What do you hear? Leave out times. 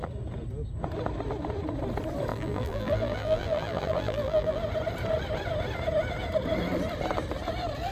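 Electric drive motor and gears of a small RC rock crawler whining as it climbs rock, the pitch wavering up and down with the throttle.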